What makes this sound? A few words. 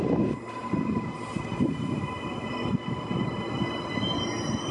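train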